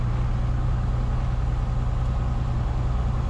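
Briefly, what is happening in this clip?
A Cessna 172F's six-cylinder Continental O-300 engine and propeller running steadily at low taxi power, heard from inside the cockpit.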